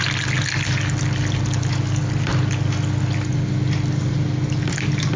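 Water pouring from a plastic bottle into a bowl that already holds some water: a faint, steady trickle and splash.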